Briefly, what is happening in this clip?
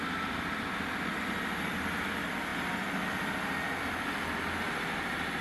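A GWR Class 166 Turbo diesel multiple unit runs in alongside the platform and passes close by: a steady low diesel engine drone with rumbling wheel and rail noise.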